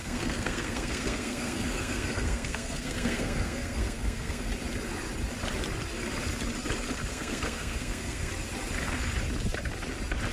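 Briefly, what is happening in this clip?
An aluminium hardtail mountain bike being ridden fast down a trail: wind rushing over the microphone with a steady low rumble, mixed with tyres rolling over dirt and the bike rattling.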